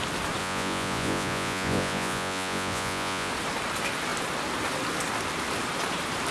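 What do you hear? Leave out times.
Steady rainfall, an even hiss of many drops that keeps the same level throughout.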